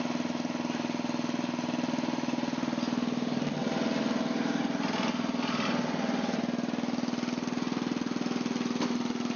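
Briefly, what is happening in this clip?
Murray riding lawn mower's engine running at a steady speed while the mower is driven over rough dirt and grass.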